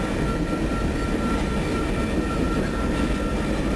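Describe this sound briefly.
Empty coal cars of a freight train rolling past: a steady rumble and rattle of steel wheels on the rails, with a thin, steady high ringing over it.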